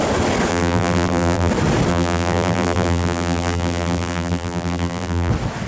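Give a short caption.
Sikorsky S-61 helicopter lifting off: its main rotor and twin turboshaft engines at lift-off power, a loud dense roar with heavy wind noise on the microphone.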